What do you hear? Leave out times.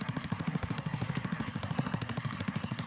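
Kohler K301 single-cylinder engine on a Howard Gem rotovator, running steadily out of gear.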